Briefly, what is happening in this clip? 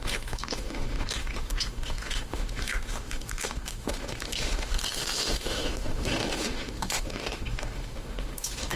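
Close-miked crunching and cracking of cooked shrimp shells as they are broken open by hand and bitten and chewed.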